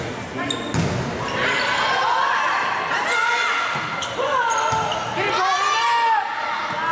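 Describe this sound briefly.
Many voices of spectators and players talking and calling out in a reverberant gymnasium during a volleyball match.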